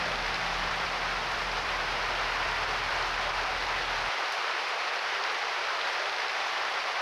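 Steady hiss of rain, with a low hum beneath it that stops suddenly about four seconds in; everything cuts off abruptly just before the end.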